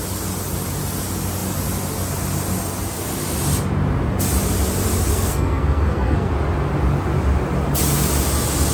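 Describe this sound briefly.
Gravity-feed automotive spray gun hissing as clear coat is sprayed onto a truck's body.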